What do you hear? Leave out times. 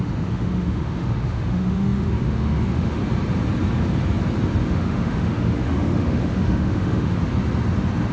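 City transit bus running, heard from inside the passenger cabin: a steady engine and road rumble.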